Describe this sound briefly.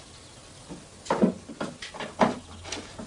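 Scattered knocks and clatter of objects being handled, like a drawer or cupboard, with about a dozen short, sharp sounds.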